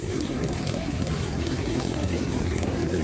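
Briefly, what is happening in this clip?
P-51 Mustang's V-12 piston engine running steadily at low power as the fighter taxis.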